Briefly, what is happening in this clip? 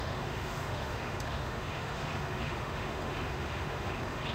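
A bird chirping faintly.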